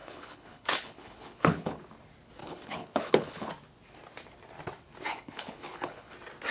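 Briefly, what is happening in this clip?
Small cardboard boxes being handled and set down inside a large cardboard shipping carton: scattered rustling and crinkling with several light knocks.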